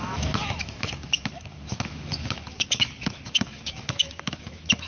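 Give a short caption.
A basketball dribbled fast and hard on a hard court.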